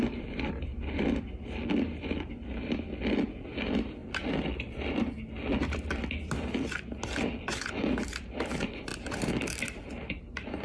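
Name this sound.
chewing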